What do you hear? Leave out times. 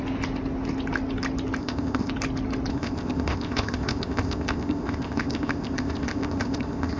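A cat lapping water from a small stainless-steel cup: a long run of quick, faint tongue laps and clicks over a steady low hum.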